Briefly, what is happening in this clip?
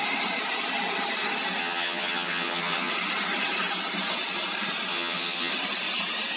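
Steam hissing steadily from a standing Class B1A steam locomotive, No. 251.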